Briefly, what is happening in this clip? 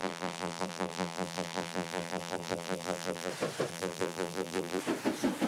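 BR Class B1 4-6-0 steam locomotive No. 61264, a two-cylinder engine, working a five-coach train with a steady run of exhaust beats and steam hiss.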